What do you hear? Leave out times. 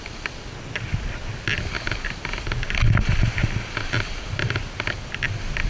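Skis swishing through powder snow in irregular short strokes over a low rumble.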